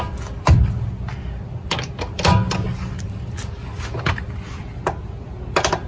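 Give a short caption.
Hand ratchet wrench clicking in short runs, with metal socket clinks, as it turns the wheel lug nuts on a Jeep Cherokee.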